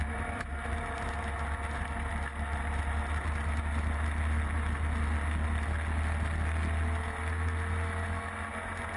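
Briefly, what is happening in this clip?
Classic racing sidecar outfit's engine running hard on a track lap, heard from the machine itself, under a heavy low rumble of wind on the microphone.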